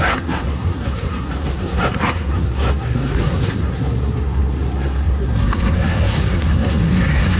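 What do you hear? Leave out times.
Straps and buckles of a Kelty child-carrier backpack rustling and clicking as it is unbuckled and handled, over a steady low rumble.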